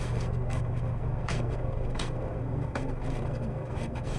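Hands handling filled plastic bottles bound with string: a few scattered clicks and taps, the sharpest near the end, over a steady low hum.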